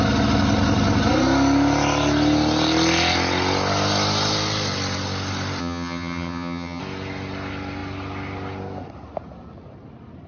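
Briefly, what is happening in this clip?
Turbocharged 6.0 L LQ4 V8 drag car doing a burnout.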